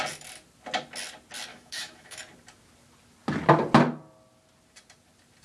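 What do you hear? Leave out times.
Hand ratchet wrench clicking in runs of quick, even strokes as the bolts holding the gearbox onto a paramotor engine are undone.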